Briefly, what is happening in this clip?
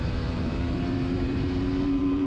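Bajaj Pulsar NS200's single-cylinder engine at full throttle.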